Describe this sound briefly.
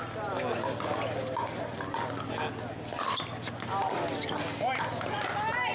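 Pickleball rally: paddles striking a plastic pickleball again and again, short sharp pops at an irregular pace, over the chatter of people around the courts and a steady low hum.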